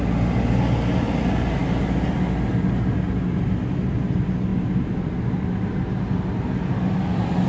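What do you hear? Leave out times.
Car interior noise while driving in town: the engine's steady low hum and tyre and road noise inside the cabin, swelling a couple of times.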